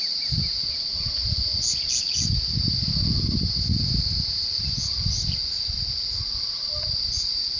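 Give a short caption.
A steady, high-pitched insect drone.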